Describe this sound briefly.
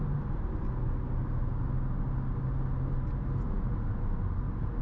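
Inside the cabin of a Skoda Octavia II with a 1.6-litre four-cylinder petrol engine, driving at highway speed with steady tyre and road noise.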